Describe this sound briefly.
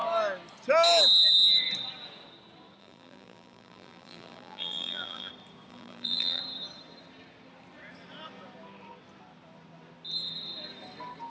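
Wrestling tournament hall sounds: coaches and spectators shouting, and several short high whistle tones.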